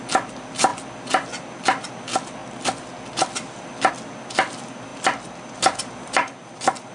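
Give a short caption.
Kitchen knife slicing halved okra pods on a cutting board.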